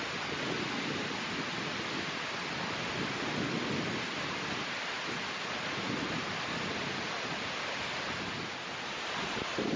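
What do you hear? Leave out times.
Artificial waterfall at full flow: a steady rush of water falling and splashing over rock, with a low rumble that swells and fades.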